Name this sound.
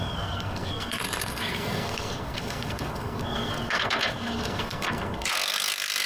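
hand tools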